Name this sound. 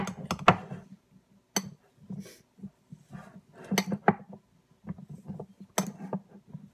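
fork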